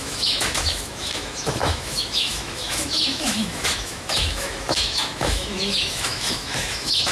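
Small garden birds chirping on and off, with scattered dull thuds and scuffs from people doing burpees on a grass lawn.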